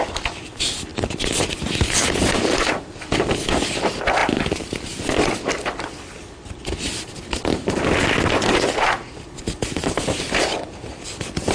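Paper rustling and crackling in irregular bursts as a long printed list is unfolded and handled.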